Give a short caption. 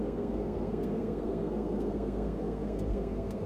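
Dash 8-100 turboprop engines and propellers heard from the cockpit during the landing roll.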